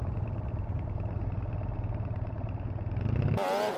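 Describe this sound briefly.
Triumph Bonneville parallel-twin engine running under way with wind and road noise, the pitch rising and falling a few times as the throttle opens and closes.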